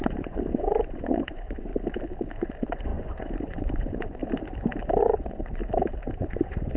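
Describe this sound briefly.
Muffled underwater ambience: a dense low rumble with constant faint crackling clicks and a few brief gurgles.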